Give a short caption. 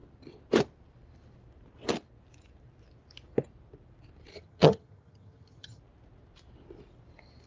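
A knife slitting the tape and cardboard of a shipping box.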